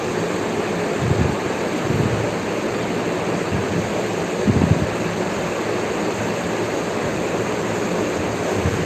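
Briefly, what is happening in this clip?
Steady, even background noise, with a few soft low thumps.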